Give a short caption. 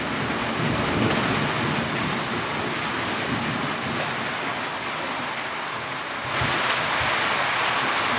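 Steady rain drumming on a corrugated metal roof and dripping from its edge, with low rumbles of distant thunder now and then.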